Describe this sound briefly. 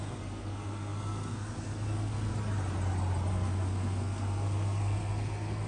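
The 6.4-litre HEMI gas V8 of a 2018 RAM 5500 runs at idle just after starting.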